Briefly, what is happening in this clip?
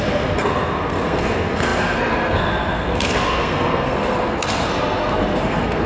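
Badminton rally: sharp racket-on-shuttlecock hits.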